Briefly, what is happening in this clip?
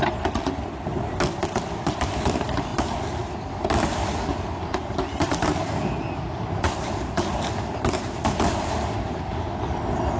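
Aerial fireworks display.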